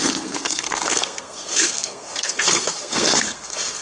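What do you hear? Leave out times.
A small bucket scraping and scooping loose, gravelly dry soil out of a dug hole: repeated irregular crunches and scrapes of dirt and grit against the container.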